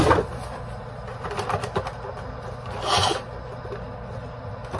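Rustling and handling of COVID test kit packets and their cardboard box, in a few short bursts: a louder one just after the start, another a little after three seconds, and a brief one near the end. A low steady hum of room ventilation runs underneath.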